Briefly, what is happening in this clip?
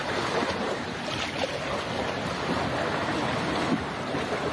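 Sea surf with wind buffeting the microphone.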